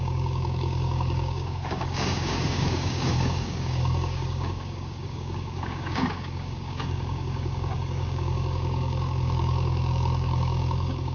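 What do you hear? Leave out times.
JCB backhoe loader's diesel engine running steadily as its hydraulic arm digs and swings, with a few brief louder rushes of noise.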